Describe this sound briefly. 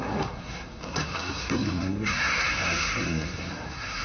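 A woman's wordless groans and moans in response to a chiropractic thrust to her mid-back.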